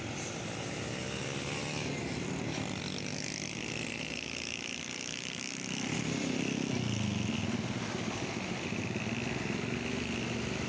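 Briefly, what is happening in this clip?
Roadside traffic: fully loaded heavy diesel trucks climbing slowly uphill, engines working hard under load, with motorcycles passing.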